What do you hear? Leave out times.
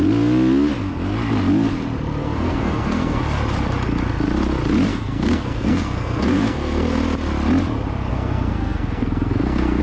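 Dirt bike engine being ridden hard, revving up and down repeatedly, its pitch rising and falling throughout.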